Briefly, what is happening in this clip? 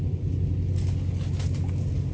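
A small engine running at a steady, even low drone.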